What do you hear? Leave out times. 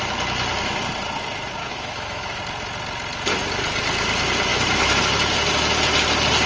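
Old Massey Ferguson tractor engine running steadily under load while pulling a reaper-binder through standing wheat.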